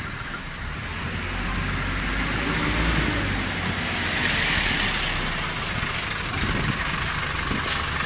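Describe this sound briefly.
Dense street traffic: engines of buses and cars running in slow, congested traffic, with a steady low rumble.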